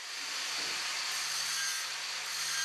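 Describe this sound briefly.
Electric angle grinder with an abrasive disc grinding along the edge of a granite countertop to shape a bevel: a steady hissing grind with the motor's hum beneath.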